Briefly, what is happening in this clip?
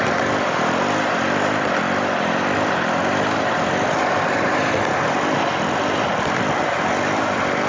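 Small engine of a motorized rail skate running steadily as the trolley rolls along the railway track.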